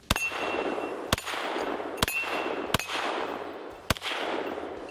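Robinson Armament XCR semi-automatic rifle firing five shots about a second apart, each followed by a long echo and some by a faint ring. The rifle is cycling again after being packed with snow, with its gas regulator at the lowest setting.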